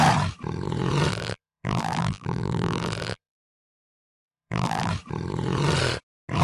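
A big cat's growling roar: four calls in two pairs, each opening with a loud burst and running on in a lower, steadier tail, with clean silences between them.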